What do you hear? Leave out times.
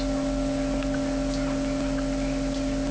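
A steady low hum made of several held tones, with a dozen or so faint short ticks scattered through it.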